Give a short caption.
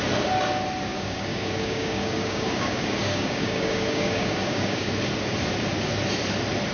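Steady background noise inside a supermarket, with faint, indistinct voices.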